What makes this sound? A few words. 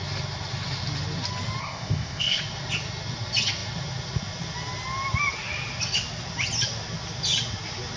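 monkey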